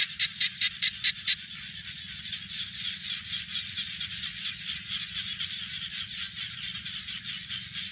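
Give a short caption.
A chorus of frogs calling together as a dense, steady pulsing trill.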